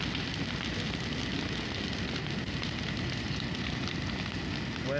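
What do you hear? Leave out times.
Bonfire burning with a steady rushing noise and frequent sharp crackles and pops from the wood.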